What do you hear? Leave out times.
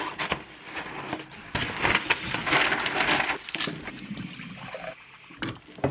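Brown kraft paper crinkling and rustling as a bouquet of flowers is unwrapped.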